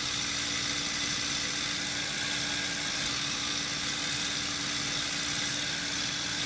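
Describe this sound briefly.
P-51D Mustang's Packard Merlin V-12 engine running steadily at cruise power in flight, heard from a camera mounted outside the cockpit under a constant rush of airflow.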